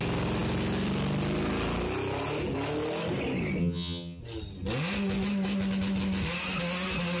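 Car engine revving hard at a drag-race start line. Its pitch climbs, drops back about three and a half seconds in, then is held steady at high revs.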